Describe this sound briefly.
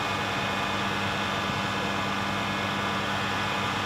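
Engine running steadily to drive the vacuum pump that draws the tank trailer down to negative pressure, a constant drone with a low hum and hiss.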